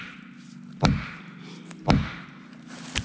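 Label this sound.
chainsaw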